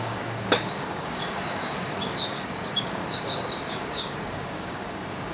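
A titanium-faced Majesty Prestigio XI driver strikes a golf ball once with a sharp crack less than a second in. A songbird then sings a quick run of short, high chirps for about three and a half seconds.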